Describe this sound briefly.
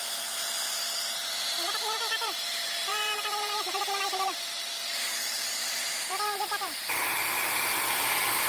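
Handheld hair dryer blowing steadily, heating a vinyl decal to soften its adhesive for peeling.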